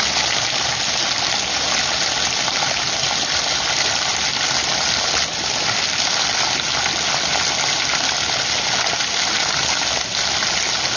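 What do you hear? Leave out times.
Water running steadily through a shallow, mossy spring-fed channel, a continuous rushing flow.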